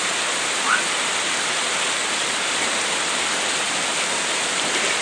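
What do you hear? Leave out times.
Heavy sleet falling: a steady, even hiss of ice pellets coming down like heavy rain.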